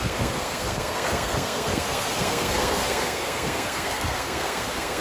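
Small wind-driven lake waves breaking and washing over a stony, pebbly shore, a steady rushing, with gusty wind buffeting the microphone.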